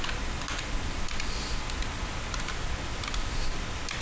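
Computer keyboard keys tapped in short, sparse clicks, often in quick pairs, as numbers are typed into a table.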